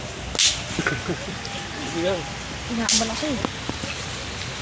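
Sharp pops from a small wood cooking fire, three loud cracks about two and a half seconds apart with a smaller one between.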